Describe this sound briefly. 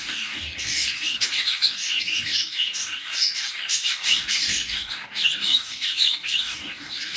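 Budgerigar chicks chirping and chittering without a break in the nest box, a dense stream of rapid high-pitched cheeps typical of chicks begging to be fed. Low rustling of movement in the nest bedding comes and goes.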